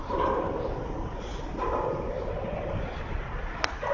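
A dog barking twice over a low outdoor rumble, with a single sharp click near the end.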